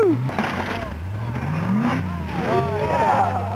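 Rock crawler buggy's engine running under load as it crawls over rocks, revving up with a rise in pitch about a second in, then settling back to a steady low run.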